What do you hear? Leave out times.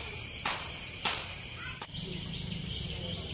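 Steady high-pitched chorus of insects.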